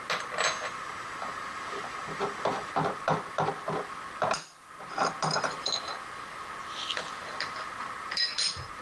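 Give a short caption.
Metal-on-metal clinks and knocks of tools and parts being handled at a milling machine, an irregular series of short sharp clinks over a steady hum.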